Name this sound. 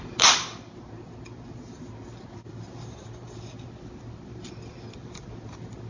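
mallet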